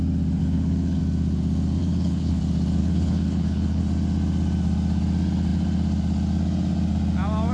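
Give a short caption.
Big supercharged V8 of a classic muscle car, its blower standing up through the hood, running loud and steady as the car pulls slowly away.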